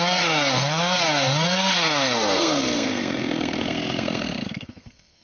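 Stihl MS 382 two-stroke chainsaw at full throttle cutting lengthwise along a log, its revs dipping twice under load and recovering. It then drops back to idle and stops about four and a half seconds in.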